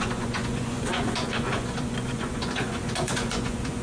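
Keys being typed on a computer keyboard: a run of light, irregular clicks as an address is entered.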